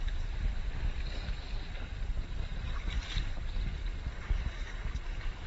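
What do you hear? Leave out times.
Sea water lapping and splashing at a kayak, with a few brief louder splashes, over a steady low wind rumble on the action camera's microphone.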